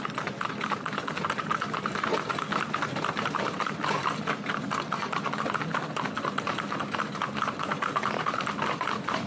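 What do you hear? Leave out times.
Hoofbeats of three Shetland ponies trotting together on a tarmac road: a quick, dense, uneven clatter of hooves.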